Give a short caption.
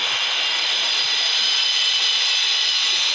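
Steady rushing hiss of a running machine, sitting mostly in the high range with little low end and no rhythm.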